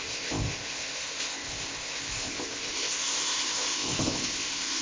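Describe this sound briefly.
Food sizzling in a pot on a gas burner while it is stirred with a spatula, with a few light knocks of the spatula.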